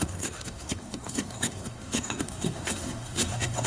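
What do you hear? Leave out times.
Steel axe head, held in the hand without a handle, chopping and shaving down a split length of wood. It makes a run of short, sharp cutting strikes at an uneven pace, with bursts of quicker strokes.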